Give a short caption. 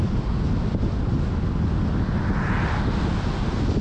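Steady wind rumble on the microphone mixed with tyre and road noise from a car driving at road speed.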